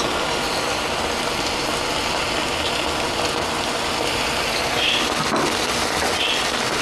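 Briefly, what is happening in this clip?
Rohu fish roe sizzling as it fries down in oil in a nonstick pan, stirred and scraped with a wooden spatula that gives scattered clicks and scrapes.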